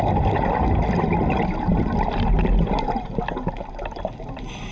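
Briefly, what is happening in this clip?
Scuba diver breathing through a regulator underwater.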